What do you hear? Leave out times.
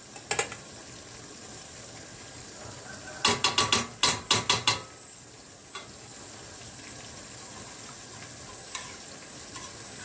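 A metal spoon stirring a red sauce in a metal pan, clinking against the pan now and then, over a steady hiss of food cooking on the stove.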